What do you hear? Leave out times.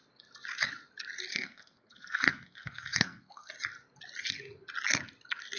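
A person chewing crunchy milky ice close to the microphone.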